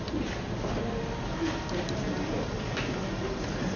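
Indistinct chatter of people in a room, with a few faint knocks.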